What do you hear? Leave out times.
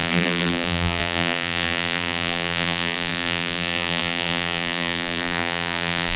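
Steady hiss of rain falling outdoors.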